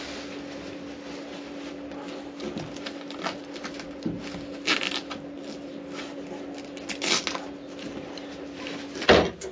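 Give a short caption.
Hands assembling plastic sink drain pipes and fittings under a bathroom vanity: irregular clicks, knocks and rubbing of plastic parts against the cabinet.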